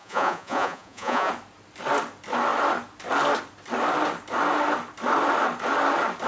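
Electric stick blender run in short on-off bursts, about two a second, the bursts growing longer toward the end and stopping just before it. It is mixing soap batter of oil and lye solution that has reached trace, thick like mayonnaise.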